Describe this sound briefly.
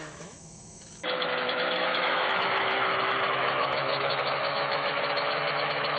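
Honda NSR500 two-stroke V4 Grand Prix racing engine accelerating hard through the gears.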